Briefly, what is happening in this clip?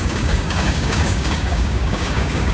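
Freight train's open-top hopper cars rolling past: a steady low rumble with wheels clicking over the rail joints.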